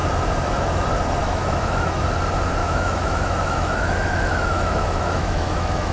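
Honda Grom 125's single-cylinder engine, geared with a 14-tooth front sprocket, running at a steady cruise of about 30 mph. Heavy wind rumble on the microphone covers it, and a steady high whine wavers slightly in pitch.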